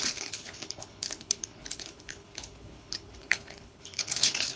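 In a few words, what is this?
plastic wrapper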